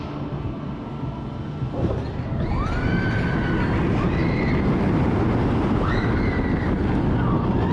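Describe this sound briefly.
Vekoma Boomerang roller coaster train running the track.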